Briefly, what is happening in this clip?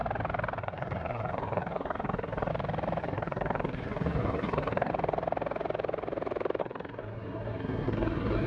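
Bell CH-146 Griffon search-and-rescue helicopter taking off and climbing away.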